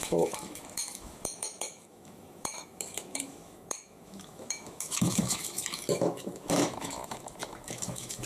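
Fork and spoon clinking and scraping against a glass mixing bowl while mashing blue cheese into a creamy dressing, in sharp irregular clinks.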